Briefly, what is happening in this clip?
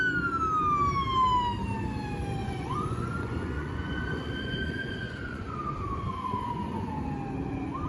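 Turntable ladder fire engine's diesel engine running as it pulls away.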